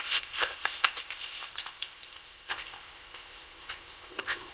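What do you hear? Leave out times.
A pony licking and mouthing a hanging Uncle Jimmy's lick: soft wet licking with many small clicks.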